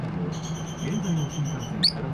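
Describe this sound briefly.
Pet lovebirds calling.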